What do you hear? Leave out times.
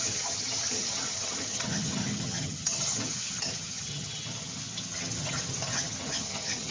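Metal spatula stirring and scraping a thick spice paste that sizzles in a metal kadai, with a couple of sharp clinks of the spatula against the pan. The masala is being fried down until the oil separates, and is nearly done.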